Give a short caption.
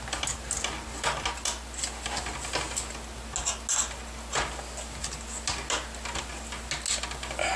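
Small, irregular clicks and ticks of a precision Phillips screwdriver and fingers working the hard plastic screen bezel of a Lenovo V570 laptop as the two bezel screws are taken out.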